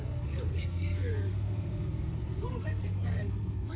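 Steady low rumble of a car on the move, heard inside the cabin, with a few quiet voice fragments over it.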